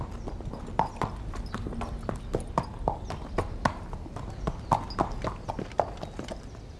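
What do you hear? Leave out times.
Horse hooves clip-clopping at a walk.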